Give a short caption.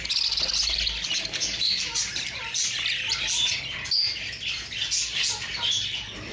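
A flock of budgerigars chirping and chattering nonstop, many short warbling calls overlapping.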